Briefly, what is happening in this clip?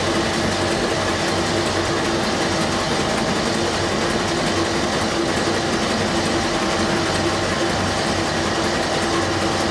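Werkspoor 2100 hp four-stroke inline marine diesel engine running steadily, heard up close beside its rocker arms and valve gear: a loud, even mechanical din with a few steady tones in it.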